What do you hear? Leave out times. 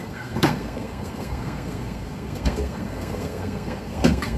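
Steady background noise broken by three short, sharp knocks.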